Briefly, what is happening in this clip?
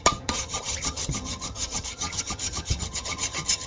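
Block of palm sugar (gula jawa) being grated on a flat metal hand grater: quick, steady rasping strokes.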